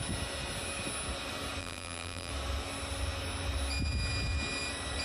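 Hobot window-cleaning robot running on a glass pane: its suction fan gives a steady whine while it drives across the glass. About four seconds in a low rumble swells and a second, higher tone joins the whine.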